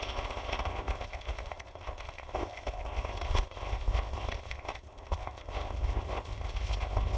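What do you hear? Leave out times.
Riding noise from a road bike filmed by a GoPro mounted on it: wind rumble on the microphone with rapid, irregular clicking and rattling from the bike over the road surface.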